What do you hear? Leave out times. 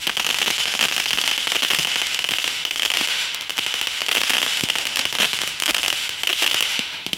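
Motor Mouth multi-shot firework cake firing a continuous barrage: rapid shots and crackling over a steady high whistling.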